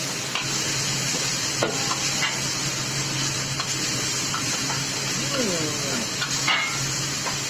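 Spice paste sizzling steadily in hot oil in a stainless steel wok while a metal ladle stirs it, scraping and clicking against the wok now and then.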